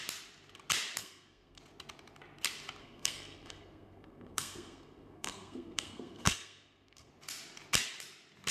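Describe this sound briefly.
Plywood parts of a UGEARS Wolf-01 wooden rubber-band pistol model clicking and clacking as its mechanism is worked by hand. The sharp wooden clicks come at an uneven pace, some in quick clusters.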